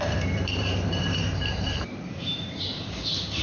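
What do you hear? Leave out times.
Kitchen knife slicing a carrot on a wooden cutting board.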